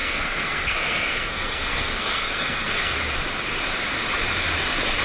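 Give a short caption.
Whitewater rapids rushing around an inflatable raft: a steady hiss of churning river water.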